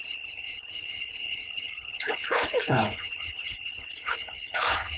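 Steady high trilling of night insects, one part pulsing evenly. A few short wet splashing sounds come about two seconds in and again near the end.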